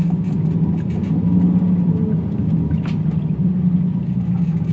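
Strong wind heard from inside a sailboat's cabin: a steady low drone over a rumble that rises and falls gently.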